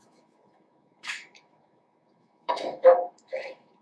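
A few short scraping and tapping sounds of a kitchen utensil against a skillet: one brief scrape about a second in, then three quick ones close together near the end.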